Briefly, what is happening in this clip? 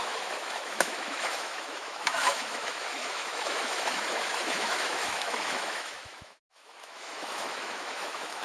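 Shallow water lapping and trickling among rocks beside a kayak, with a few light knocks.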